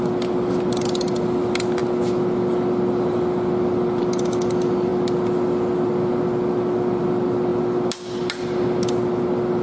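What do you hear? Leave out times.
Hand ratchet clicking in short irregular runs as the injector hold-down screws on a Cummins ISX cylinder head are run down, over a steady shop hum.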